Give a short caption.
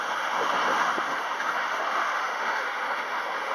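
Water rushing and splashing along the hull of a 4-metre wooden microcruiser sailing through choppy water.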